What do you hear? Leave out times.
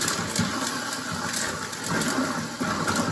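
Half-horsepower garbage disposal running with a steady motor hum, grinding whole apples forced down into it with a wooden plunger.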